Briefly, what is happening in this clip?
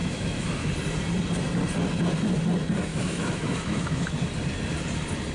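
Empty coal hopper cars of a long freight train rolling past, with a steady loud rumble and the clatter of wheels on the rails.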